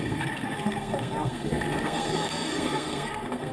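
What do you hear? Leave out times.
Scuba diver breathing through a regulator underwater.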